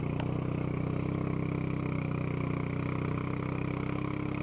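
ATV engine running steadily at low, even revs while the quad wades slowly through knee-deep muddy water, with a steady wash of churning water over it.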